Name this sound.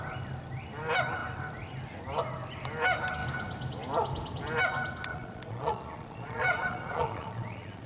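goose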